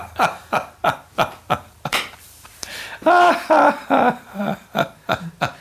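A man laughing heartily in a run of short 'ha' bursts that fade out, then a second fit of laughter about two and a half seconds in that trails off.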